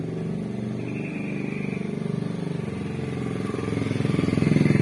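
Domestic cat purring steadily as its head is stroked, the purr swelling louder near the end.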